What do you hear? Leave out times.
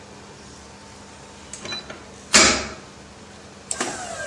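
Freesub ST420 heat press working after its emergency stop button is pressed.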